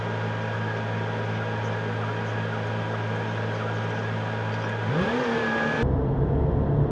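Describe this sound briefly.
Bus engine running steadily.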